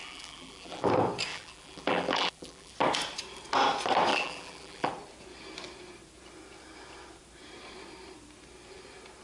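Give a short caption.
Workshop handling noises: wenge cleats, tape and a clear acrylic router jig knocked and set down on a plywood-covered workbench.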